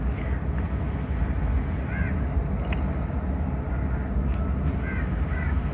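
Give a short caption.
Bird calls: short calls, often in pairs, come several times over a steady low rumble.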